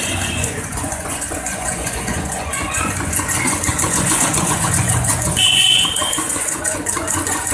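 Domestic sewing machine stitching with a fast, fine ticking while cloth is shifted under the presser foot. A brief high tone sounds at the very start and again, louder, about six seconds in.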